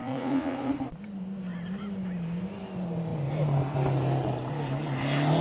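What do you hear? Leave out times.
Rally car engine revving hard, its pitch climbing and falling through the gears.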